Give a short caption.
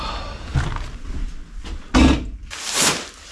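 Camping gear being handled and unpacked on wooden surfaces: scattered knocks and thumps against wood, with stretches of rustling.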